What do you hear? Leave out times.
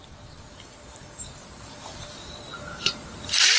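Cordless power driver running a square-drive screw into an aluminum railing end bracket.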